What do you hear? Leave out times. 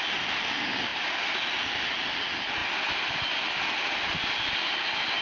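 Angle grinder with a thin abrasive cut-off disc running and cutting into an aluminium block held in a vise: a loud, steady grinding whine.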